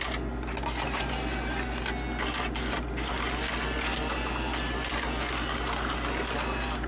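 Ford in-dash six-disc CD changer mechanism loading a disc: small motors running with rapid clicking and rattling of its gears and levers. Near the end a thin steady tone starts.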